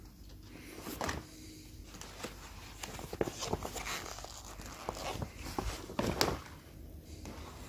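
Leather hides being lifted and turned over by hand, rustling and crackling, with a few louder flaps of a hide at about 1.5, 3.5 and 6.5 seconds in.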